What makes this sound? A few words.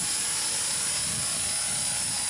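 RC helicopter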